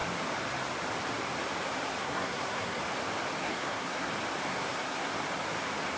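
Steady rushing of a stream's running water.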